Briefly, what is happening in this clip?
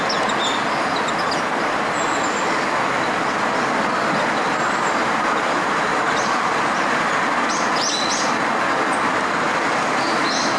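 Wild birds chirping.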